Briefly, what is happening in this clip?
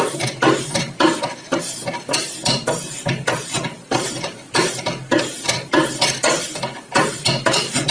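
A sharpening stone on a guide rod is rubbed along a scissor blade clamped in a homemade sharpening jig.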